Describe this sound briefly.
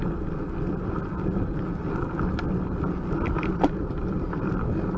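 Steady wind rush and low rumble on the microphone of a bike-mounted camera on a road bicycle climbing slowly, with a few faint clicks.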